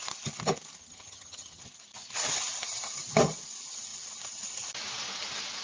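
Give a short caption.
Whole snapper frying in hot oil in a wok, its skin sizzling loudly as it sears.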